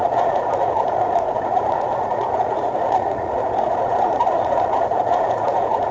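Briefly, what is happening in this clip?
Steady, muffled rushing wash of underwater ambience from a live-wallpaper app's sound loop.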